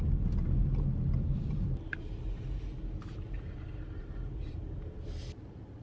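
Low road and engine rumble inside a 2020 Ford Puma's cabin, dropping abruptly about two seconds in to a quieter low hum. A few knocks and rustles from the camera being handled follow near the end.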